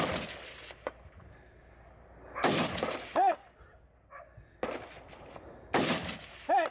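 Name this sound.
rifle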